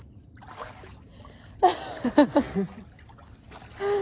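Pool water sloshing and splashing around a swimmer, with a short burst of laughter about two seconds in.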